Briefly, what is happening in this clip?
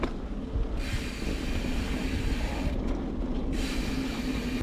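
Heavy bicycle being ridden: a steady rolling rumble and hum from the tyres, with scattered clicks and rattles from the bike.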